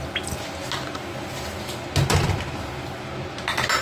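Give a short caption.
Light metallic clinks and taps of a seasoning shaker and a stainless steel mixing bowl as seasoning is sprinkled onto chopped vegetables.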